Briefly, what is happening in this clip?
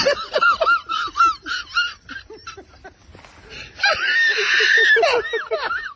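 A person laughing hard and high-pitched in two bouts.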